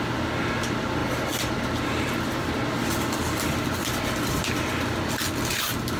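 Folding knife cutting open a cardboard coin mailer: faint scraping and rustling of cardboard with a few sharp clicks, more of them in the second half.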